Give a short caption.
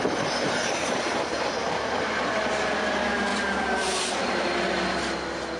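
Commuter train of Bombardier bi-level coaches passing at speed. The rumble builds.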